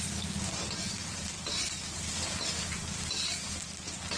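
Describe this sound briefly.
A metal ladle stirring and scraping fried soya-chunk balls with shallots and coconut around a kadai of hot oil, with repeated clicks and scrapes of the ladle on the pan over a steady sizzle and low hum.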